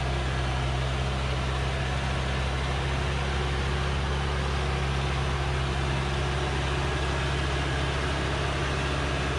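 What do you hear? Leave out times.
Heavily loaded logging truck's diesel engine working hard.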